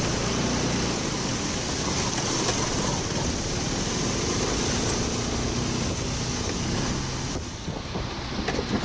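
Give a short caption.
Bajaj Pulsar RS200 single-cylinder engine running under way, its revs rising and falling, under heavy wind noise on the microphone.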